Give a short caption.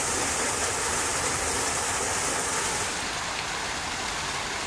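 Small waterfall spilling into a shallow rock pool.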